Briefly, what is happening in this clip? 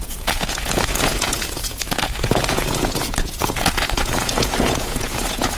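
Dyed gym chalk blocks crushed and crumbled by hand: a continuous crunching, crumbling noise broken by frequent sharp snaps as pieces break apart, played back at double speed.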